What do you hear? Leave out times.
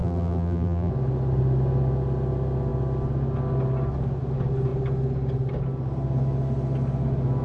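Kubota KX057-4 mini excavator's diesel engine running steadily at working speed, with a few light knocks over it.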